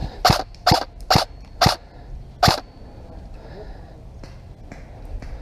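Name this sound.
airsoft gun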